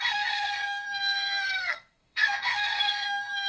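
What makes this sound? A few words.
rooster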